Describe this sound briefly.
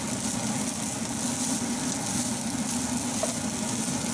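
Cold cooked rice with vegetables being stir-fried and tossed in a nonstick pan with a wooden spatula, over a steady hum with a hiss on top.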